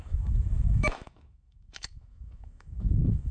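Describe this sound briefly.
Pistol shots from a 9mm major Open-class SPS Vista Star 2011, fired in quick pairs and singles, well over a dozen in all. A low rumble fills the gaps between strings.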